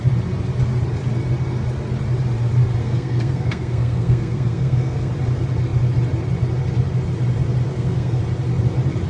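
A steady low mechanical hum, with a faint click about three seconds in.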